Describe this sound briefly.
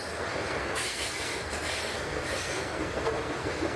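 Canadian Pacific freight train rolling past.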